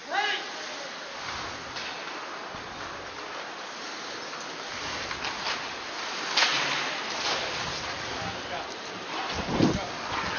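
Ice hockey in play in an indoor rink: a steady hiss of skates on the ice and rink noise, broken by a couple of sharp stick-and-puck cracks about two thirds of the way in. A short shout rises near the start.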